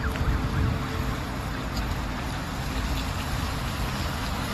Soundscapes > Urban
An electric bus passing the recorder in a roundabout. The sound of the bus tires can be heard along with siren sound of an emergency vehicle in the background Recorded on a Samsung Galaxy A54 5G. The recording was made during a windy and rainy afternoon in Tampere.